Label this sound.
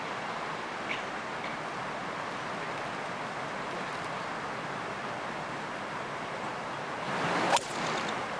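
golf shot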